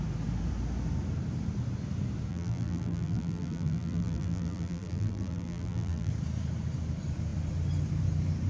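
Steady low rumble with a hiss over it, unchanging throughout, with no distinct calls or knocks.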